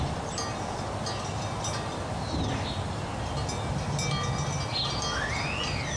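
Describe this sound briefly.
Outdoor ambience: birds chirping with short rising and falling calls while wind chimes tinkle, over a steady low rumble.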